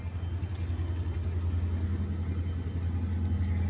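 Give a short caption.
Diesel freight train passing.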